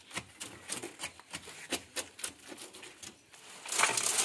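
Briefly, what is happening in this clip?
Irregular clicks, knocks and scrapes of a steel rod being jabbed into wet concrete among steel reinforcement bars.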